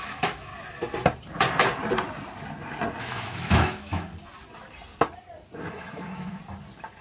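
A long-handled metal ladle stirring thick khichuri in a large aluminium cooking pot, knocking and scraping against the pot's metal side at irregular intervals. The loudest knock comes about three and a half seconds in.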